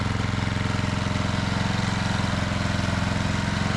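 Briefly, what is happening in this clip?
A small Briggs and Stratton four-stroke outboard motor catches on the pull start with a little choke.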